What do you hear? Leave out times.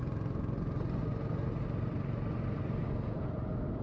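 Go-kart engine running steadily as the kart drives around the track, a constant low drone.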